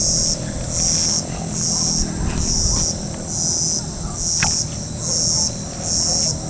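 An insect chirping in short, high, evenly spaced pulses, a little more than one a second, over soft rustling and handling noise, with a single sharp click about four and a half seconds in.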